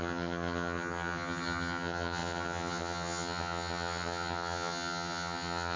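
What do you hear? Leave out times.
Bixler 2 RC plane's brushless electric motor turning a 9x6 propeller in flight: a steady whine that wavers slightly in pitch, over the rush of wind on the onboard camera.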